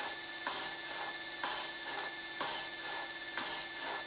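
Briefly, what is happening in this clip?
Bridgeport mill slotting head running, its ram stroking the cutter up and down to cut a keyway in a motor coupler.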